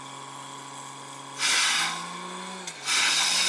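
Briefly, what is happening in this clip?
Truck-mounted borewell drilling rig.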